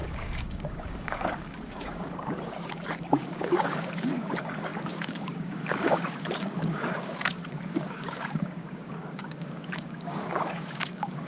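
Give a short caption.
Kayak being paddled over calm water: the paddle blades dip and splash in irregular strokes, with water rippling along the hull.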